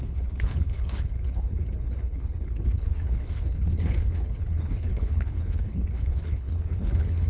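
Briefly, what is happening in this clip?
Steady low rumble of a long-distance sleeper train running, heard from inside a passenger compartment, with occasional faint clicks over it.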